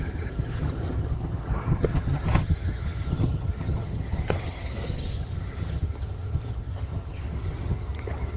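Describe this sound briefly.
Rustling, shuffling and small knocks of body movement picked up close on a clip-on microphone.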